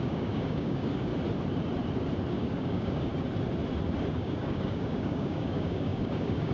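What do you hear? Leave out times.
Car travelling at highway speed: steady road and wind noise with no change throughout.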